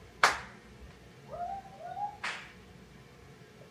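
Two sharp smacks about two seconds apart, with short high-pitched cheering voice sounds between them.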